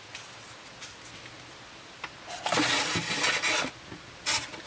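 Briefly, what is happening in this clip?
Plastic toothbrush handle pushed into a polystyrene foam packaging tray.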